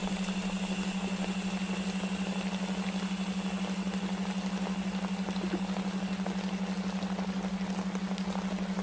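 Steady rain-and-white-noise hiss with faint drop ticks, layered over a continuous low hum tone of a delta-wave sleep track.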